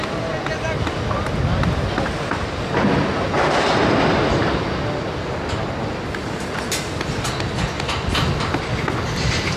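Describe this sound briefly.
Construction-site sound.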